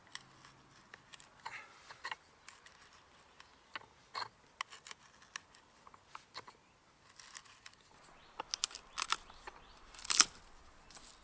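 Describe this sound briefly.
Hand wood auger boring into a log.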